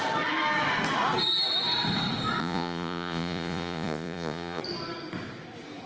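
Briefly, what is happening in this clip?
A basketball bouncing on a hardwood gym floor amid voices in a large echoing gym.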